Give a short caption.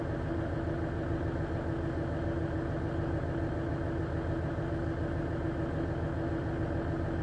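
KiHa 110 diesel railcar's DMF14HZA engine idling steadily while the railcar stands still, heard from inside the passenger cabin, with a steady hum.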